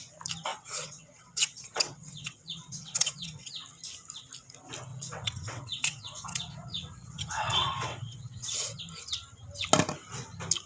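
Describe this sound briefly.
Cooked crab shell being cracked and picked apart by hand and mouth: a run of sharp clicks and snaps.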